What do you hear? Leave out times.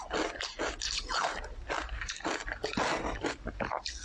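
Close-miked eating sounds: a person biting into and chewing a soft pink dessert coated in green powder.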